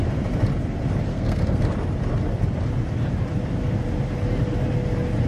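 Safari bus on the move, heard from inside the cabin: a steady engine and road rumble, with a faint steady whine joining about halfway through.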